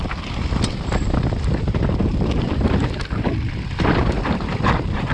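Wind buffeting the microphone of a camera on a mountain bike, with the bike rattling and clattering as it rides over rocky stone trail; the knocks come thicker about two-thirds of the way through as the descent gets rougher.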